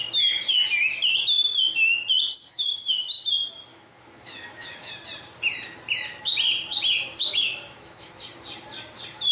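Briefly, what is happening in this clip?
A caged wambi songbird singing long runs of rapid chirping and trilling phrases.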